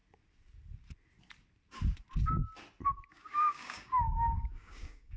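A man whistling a few short notes, with metal clinks of wrenches being handled as one is drawn from a cloth tool roll, and dull thumps of handling.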